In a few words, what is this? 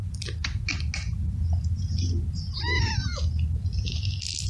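kitten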